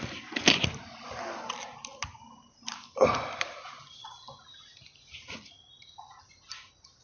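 Scattered small clicks, taps and soft rustling from hands and small tools working on a phone's circuit board. The loudest knock comes about two and a half seconds in.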